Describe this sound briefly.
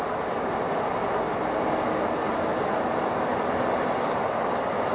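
Inside the cabin of a Škoda Fabia II with the 1.2 TDI three-cylinder diesel engine, cruising at a steady speed.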